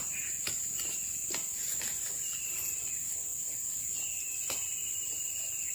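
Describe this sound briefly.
Steady high-pitched insect drone.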